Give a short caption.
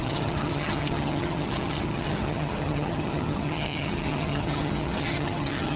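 Semi-truck's diesel engine idling steadily while it warms up, heard from inside the cab as an even low hum.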